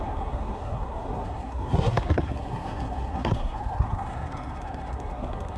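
A few sharp metallic clicks from a Cannondale road bike's gear mechanism being worked by hand while its shifting is checked: a quick cluster about two seconds in, then two more about a second later. Under them is a steady rush of passing road traffic.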